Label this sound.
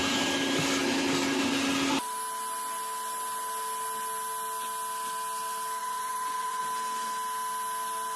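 vacuum cleaner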